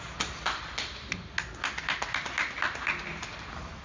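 Hand claps close by: about a dozen sharp claps that come quicker and louder, then stop about three seconds in.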